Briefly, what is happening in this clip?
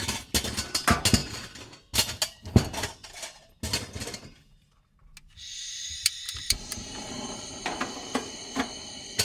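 An Aladdin kerosene heater being handled and lit. First comes a run of sharp clicks and knocks.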